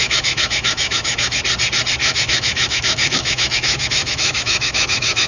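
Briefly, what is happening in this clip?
Sandpaper rubbed by hand in steady strokes over the steel plate of an old E.C. Atkins handsaw, scouring rust off near the tooth line.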